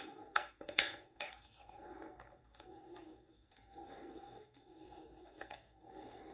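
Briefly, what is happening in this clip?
Hands handling scale-model airplane parts and plastic packaging: scattered clicks, scrapes and rustles.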